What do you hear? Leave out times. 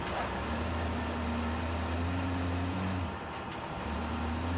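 Vehicle engines running while a van is driven up a car-carrier trailer's ramp, the engine note rising and falling in long stretches as it climbs.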